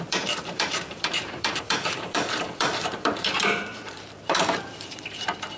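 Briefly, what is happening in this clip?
Hand ratchet clicking in quick runs with pauses as 10 mm bolts on the hood latch are backed out, with a few louder clicks and knocks of the tool against the bolts and latch.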